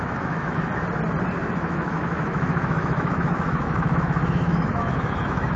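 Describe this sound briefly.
Hydraulic power pack of a wedge-type road blocker running with a steady motor-and-pump hum as the barrier plate is raised and lowered.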